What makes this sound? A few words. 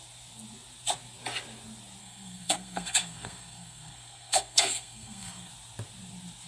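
slime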